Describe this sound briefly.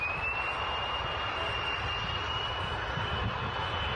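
Twin rear-mounted General Electric CF34 turbofans of a Bombardier CRJ regional jet spooling up to takeoff thrust.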